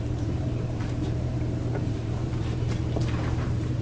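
Steady low hum of a hall's background noise, the hum of ventilation or the sound system, with a few faint clicks.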